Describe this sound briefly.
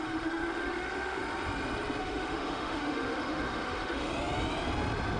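Arrma Mojave brushless RC truck driving fast, heard from a camera mounted on its side.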